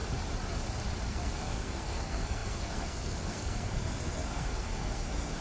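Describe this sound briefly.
Coach bus engines running as buses manoeuvre slowly across a terminal yard, a steady low drone.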